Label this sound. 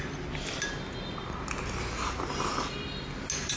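tableware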